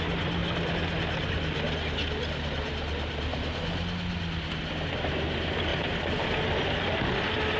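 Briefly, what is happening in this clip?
Komatsu D61PX crawler bulldozer working.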